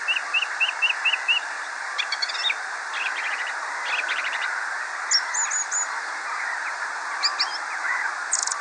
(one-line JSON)
{"date": "2018-04-21 21:40:00", "description": "Recorded end of April beginning of May at nightfall\nWalenhoek in Schelle/Niel (51°06'37.7\"N 4°19'09.6\"E)\nRecorded with Zoom H4n Pro\ncreated by Wouter lemmens", "latitude": "51.10", "longitude": "4.34", "altitude": "6", "timezone": "Europe/Brussels"}